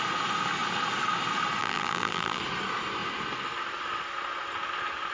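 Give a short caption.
Reconditioned Vauxhall Astra M32 six-speed gearbox being spun on the bench by a bolted-on electric motor, running steadily with a continuous whine from the gears and motor, during a test run after rebuilding.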